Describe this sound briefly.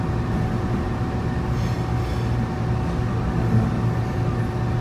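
Taiwan Railways local electric train running, heard from inside the carriage.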